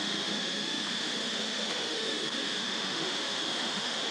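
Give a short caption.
Steady, high-pitched drone of a chorus of insects over an even hiss, with no change in pitch or level.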